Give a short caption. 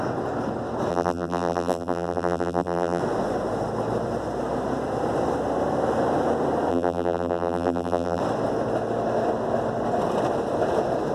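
Diesel city bus driving along a town street, its engine running and road noise steady, heard from inside the bus.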